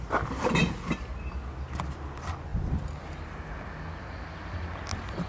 Ruppichteroth, glass recycling container
recorded july 1st, 2008.
project: "hasenbrot - a private sound diary"